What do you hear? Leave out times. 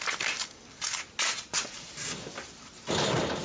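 Gloved hands working a motorcycle's rear drive chain and master-link clip at the sprocket: a few sharp metallic clicks.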